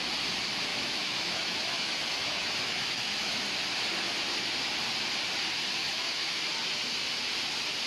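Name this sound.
factory machinery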